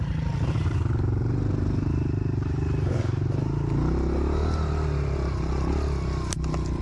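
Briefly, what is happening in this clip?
Honda CRF110F pit bike's small four-stroke single-cylinder engine running as the bike is ridden, its pitch rising and falling with the throttle.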